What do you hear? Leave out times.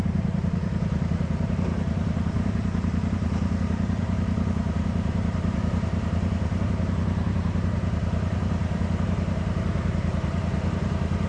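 RZR side-by-side engine running at low speed while crawling down a rocky trail. The note stays low and steady.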